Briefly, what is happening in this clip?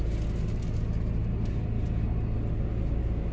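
Heavy diesel engine running steadily with a deep, continuous rumble and a faint steady hum.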